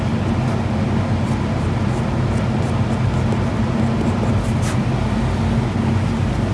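Drawing pencil scratching lightly on paper in short strokes, one a little sharper about five seconds in, over a low steady hum.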